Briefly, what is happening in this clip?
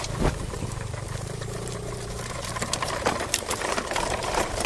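Plastic toy truck-and-trailer train rolling over gravelly dirt, its wheels and linked trailers crackling and rattling.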